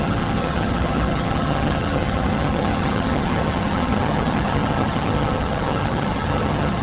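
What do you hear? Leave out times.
MSRTC bus diesel engine running under way, with a steady hum of road and tyre noise heard from the driver's cabin.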